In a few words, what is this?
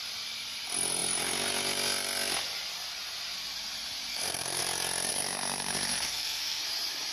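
rotary hammer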